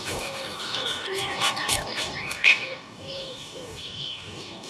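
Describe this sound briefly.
Birds chirping in the background while a knife cuts and scrapes along a rack of raw beef ribs on a wooden cutting board. There are a few sharp knocks.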